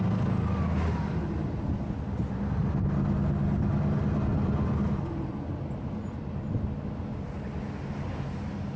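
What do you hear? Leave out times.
Scania V8 truck engine running under way, heard from inside the cab.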